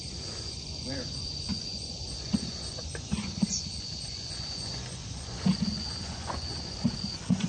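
Scattered, unevenly spaced soft thuds of steps on plowed ground under a steady high insect drone. The drone breaks off twice.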